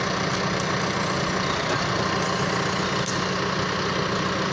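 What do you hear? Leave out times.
John Deere 6115M tractor's diesel engine running steadily while it powers a timber trailer's hydraulic crane.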